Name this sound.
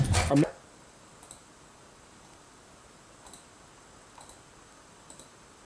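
mouse click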